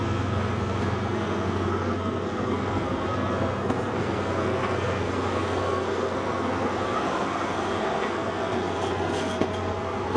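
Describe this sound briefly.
Diesel engine of a High Speed Train's Class 43 power car running as the train approaches and passes close by.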